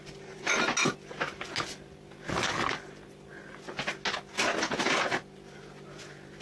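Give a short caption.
Household handling noises: rustling and knocks as a laundry pod is taken from its plastic bag, with a few sharp clicks. A steady low hum runs underneath.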